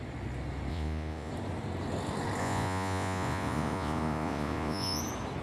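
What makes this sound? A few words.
traffic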